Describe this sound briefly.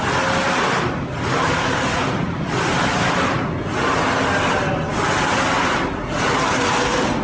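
UV flatbed printer printing on acrylic sheets.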